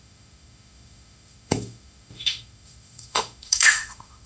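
Blue slime being worked out of its small clear plastic cup: a sharp click about one and a half seconds in, then a quick cluster of clicks and wet pops, loudest about four seconds in.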